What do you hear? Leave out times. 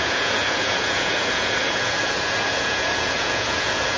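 Panasonic handheld hair dryer blowing steadily.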